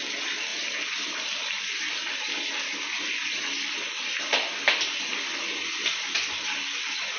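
Nuggets deep-frying in hot oil: a steady sizzling hiss. A plastic spatula knocks or scrapes in the pan a few times, about four and a half seconds in and again near the end.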